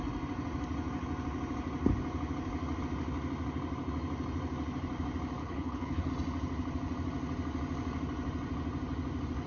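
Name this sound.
fire engine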